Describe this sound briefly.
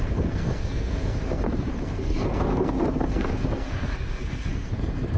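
Steady low rumble with wind buffeting the microphone.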